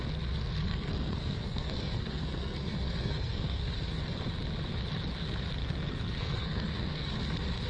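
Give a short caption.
Wind buffeting the microphone of a camera on a moving bicycle: a steady low rumble mixed with tyre noise.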